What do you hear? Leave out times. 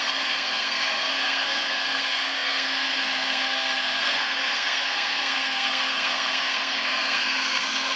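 Radio-controlled Liebherr 956 hydraulic excavator working, its electric hydraulic pump and motors whirring steadily.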